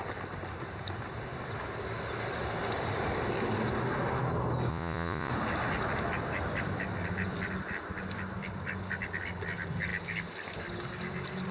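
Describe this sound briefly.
Mallard ducks quacking in short bursts on a pond.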